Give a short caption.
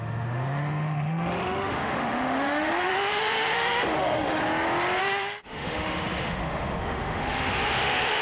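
Hennessey Venom GT's twin-turbo V8 accelerating hard.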